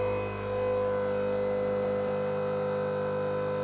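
12-volt 27-lb-thrust electric trolling motor running out of water under a PWM speed controller, its propeller spinning in air. It gives a steady, even whine at one constant speed.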